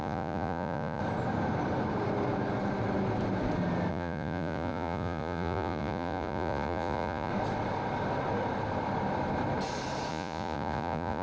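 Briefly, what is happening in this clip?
Detroit Diesel Series 60 inline-six diesel of a 2002 Neoplan AN-460 articulated bus running under way, its pitch rising and falling as the bus changes speed through the Allison automatic transmission.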